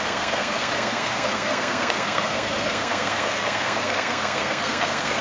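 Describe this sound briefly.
Shallow rocky stream flowing over and between stones, a steady rush of water.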